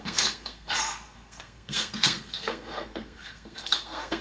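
Plastic Lego bricks clicking and rattling as they are picked out of a loose pile and pressed together by hand, an irregular run of short clicks.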